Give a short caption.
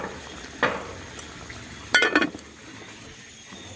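A few separate metallic clinks and clanks of cooking pots and dishes.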